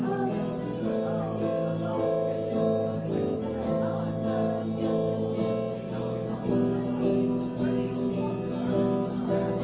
Concert at Der Kanal, Weisestr. - Der Kanal, Konzert der chilenischen Band LAS BABYSITTERS
just a short insight into the growing repertoire of the paris based chilenian girl band that we were happy to host for a transit gig in DER KANAL, Weisestr. 59
Berlin, Deutschland, European Union, 2 March 2010